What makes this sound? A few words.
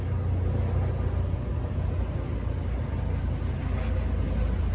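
traffic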